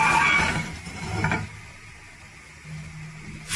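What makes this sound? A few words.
frying batter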